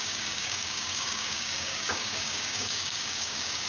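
Pieces of tilapia frying in oil with bitter gourd in a pan, sizzling with a steady crackle. A single light tap about two seconds in.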